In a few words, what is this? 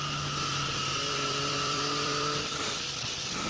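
motorcycle engine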